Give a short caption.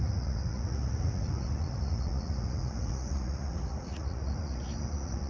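Grass insects chirping: a steady high, shrill trill, with another insect calling now and then in short runs of quick pulses.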